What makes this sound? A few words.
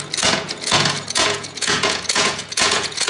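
pistol slide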